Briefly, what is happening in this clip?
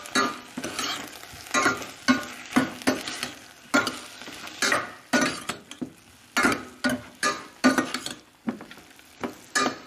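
Green beans and potatoes frying with a steady sizzle in a stainless steel pot, while a metal spoon stirs and scrapes against the pot in clusters of quick strokes.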